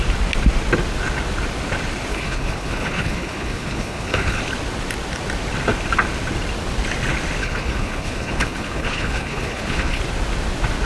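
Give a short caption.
Water lapping quietly against a small inflatable dinghy drifting with its outboard off, with scattered light clicks and taps as fishing gear is handled in the boat.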